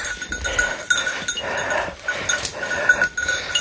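Brush and leaves swishing and footsteps crunching as someone walks through dense woodland undergrowth, with a thin steady high tone underneath.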